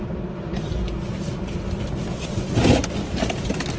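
Steady low rumble with a brief rustle and a few light clicks about three seconds in.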